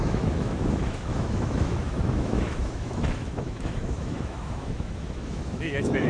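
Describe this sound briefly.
Wind buffeting the microphone of a GoPro action camera carried on a moving mountain bike, mixed with road and traffic noise.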